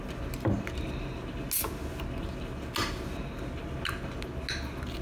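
A few separate sharp clicks and snaps from a can of calamansi juice drink being handled and opened, the loudest a crisp snap about two and a half seconds in.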